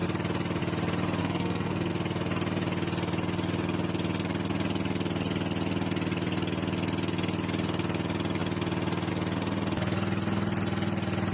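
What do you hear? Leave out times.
Small gasoline engine of an outrigger pump boat (bangka) running steadily.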